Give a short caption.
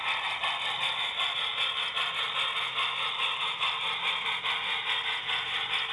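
Model freight train rolling past on layout track.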